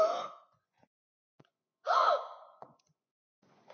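A girl's two loud, breathy, high-pitched exclamations, like exaggerated gasps or mock screams. The first comes right at the start and the second about two seconds in, its pitch rising then falling.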